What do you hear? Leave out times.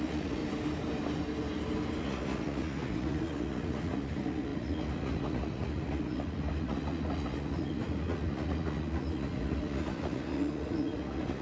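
Double-stack container freight train's well cars rolling past: a steady rumble with the irregular clatter of wheels over the rails and a steady hum running through it.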